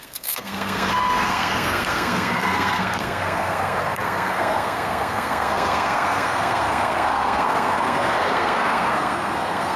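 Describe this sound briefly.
A few sharp clicks and knocks.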